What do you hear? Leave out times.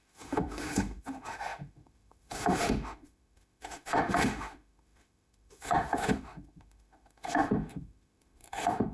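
Knife cutting vegetables on a cutting board.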